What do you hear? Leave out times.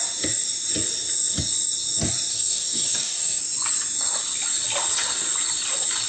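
Rainforest insects calling steadily in a high-pitched chorus, some with an even pulsing beat, over a trickle of stream water.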